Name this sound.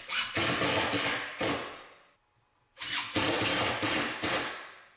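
drill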